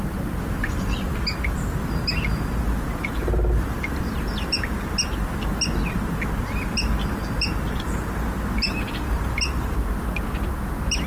Sur un ponton flottant baies de Mémard au bord de l'eau près d'une roselière, faible activité des oiseaux en cette saison, les cris répétitifs d'une poule d'eau, quelques moineaux, des canards colvert, goelands au loin.....